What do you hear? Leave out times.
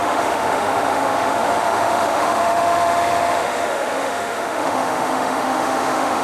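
Hyosung GT125R's 125 cc V-twin engine under way, pulling through the gears: its pitch dips slightly.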